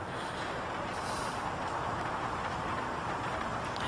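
Steady background noise with no distinct events: an even hiss and rumble, like room or street ambience on the soundtrack.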